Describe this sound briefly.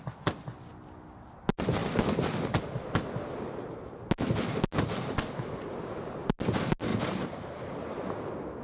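Celtic Fireworks 'The Big Player', a 76-shot 1.4G firework cake with 25–30 mm tubes, firing: a rapid run of sharp launch shots and bursts.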